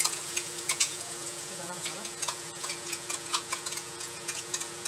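Steel spatula stirring and scraping a masala paste as it fries in a non-stick kadhai: irregular scrapes and clicks over a steady sizzle, with a steady hum underneath.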